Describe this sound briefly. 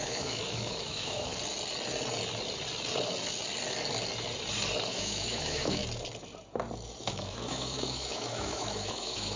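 Small electric motor and gear drive inside a cardboard racing-game box running steadily, a continuous mechanical whir as it carries the toy car around the track.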